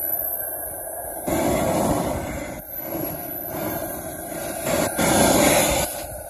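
EvoJet Neo 220N model turbine engine of a radio-controlled Mirage 2000 scale jet running at taxi power, its high whine dipping and rising in pitch with the throttle. A rushing noise comes and goes in surges alongside it.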